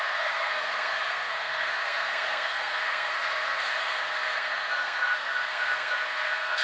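HO scale model double-stack container train running on the layout's track: a steady whirring rattle of wheels on the rails. A faint steady whine joins about four and a half seconds in.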